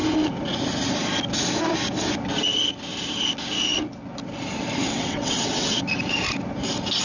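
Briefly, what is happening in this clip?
A hand-held turning tool scraping and cutting a spinning solid brass workpiece on a wood lathe. It makes a harsh, uneven rasping that swells and eases as the tool bites and lifts, with a faint high squeal now and then.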